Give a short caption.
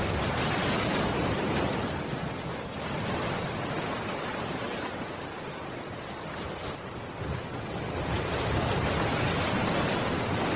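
Ocean waves breaking against a seawall and washing over it.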